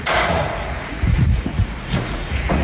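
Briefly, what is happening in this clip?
Asea Graham traction elevator modernised by Kone: a scatter of clicks and knocks.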